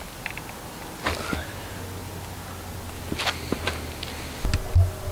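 A few light clicks and knocks from a telescope and its mount being handled and aimed by hand, over a faint low hum; a faint steady tone comes in near the end.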